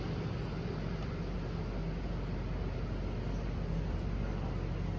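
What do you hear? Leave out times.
Steady street traffic noise: the low, even hum of nearby vehicle engines running, over a haze of road noise.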